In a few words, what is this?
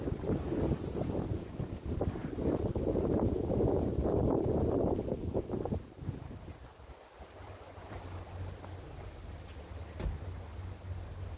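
wind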